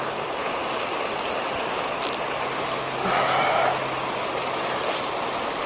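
Steady rush of river water flowing, with a brief louder sound about three seconds in.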